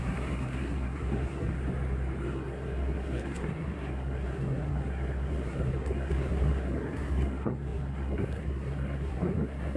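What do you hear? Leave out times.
Steady road and engine noise inside a car's cabin cruising at highway speed, a constant low rumble of tyres and engine.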